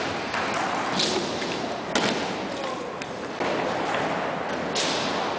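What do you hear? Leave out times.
Inline skate wheels rolling on skatepark ramps in a continuous rumble. There are several sharp knocks and thuds from the skates striking the ramps.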